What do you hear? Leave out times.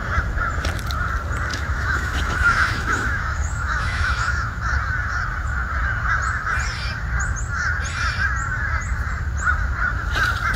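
Outdoor bird chorus: birds chattering steadily.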